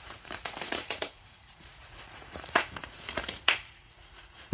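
Bubble wrap crinkling and popping as a dog bites and chews it: a run of small crackles about a second in, then three sharp separate pops. A dull thump near the end.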